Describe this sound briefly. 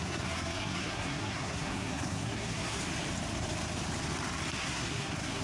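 Steady low drone of tugboat engines, with wind buffeting the microphone and the wash of water in soft swells.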